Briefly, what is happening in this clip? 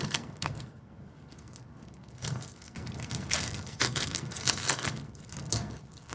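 Foil wrappers of Panini Prizm basketball card packs crinkling and tearing as packs are ripped open by hand, in several separate bouts of crackling with short quiet gaps between.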